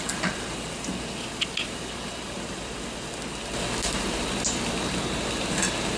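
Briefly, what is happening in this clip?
Eggplant pieces deep-frying in a wok of oil, a steady sizzle with scattered clinks and scrapes of a wire spider strainer against the pan.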